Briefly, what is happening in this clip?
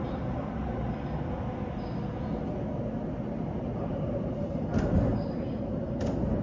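Underground metro train running through a tunnel: a steady rumble of wheels on rails.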